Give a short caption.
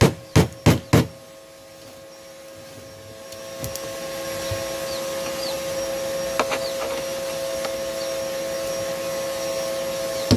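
Hammer tapping on a metal pin at an angle grinder's gear head.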